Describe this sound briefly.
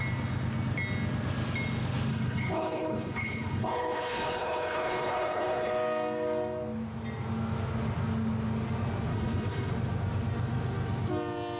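Multi-chime air horn of a Union Pacific GE diesel locomotive sounding a series of long blasts and one short one, the grade-crossing signal, as the train approaches.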